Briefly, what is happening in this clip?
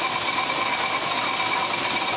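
Belt-driven Sandwich corn sheller running steadily while shelling ear corn, a continuous mechanical clatter with a steady high whine from the turning machinery.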